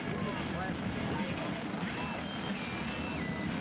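Racing go-kart engines running on a dirt oval, a steady droning mix of several small engines out on the track, with a thin high whine that steps down in pitch through the second half. Faint voices of people around the track are mixed in.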